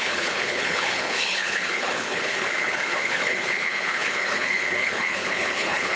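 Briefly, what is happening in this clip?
Diesel train running on the rails, heard from the driver's cab: a steady rolling rumble with a high wheel squeal held throughout on the curving track.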